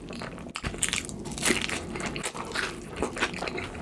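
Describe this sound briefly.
Close-miked chewing of cheese pizza topped with a crispy fried hash brown: continuous crunching and wet chewing, with a few louder crunchy bites along the way.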